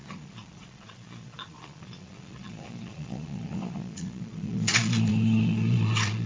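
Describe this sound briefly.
Close-up chewing of food.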